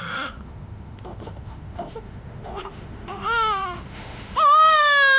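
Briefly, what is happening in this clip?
Baby crying.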